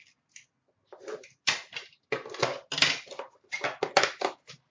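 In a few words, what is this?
packaging handling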